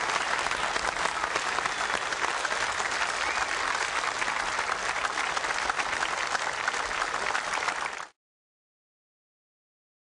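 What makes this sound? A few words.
crowd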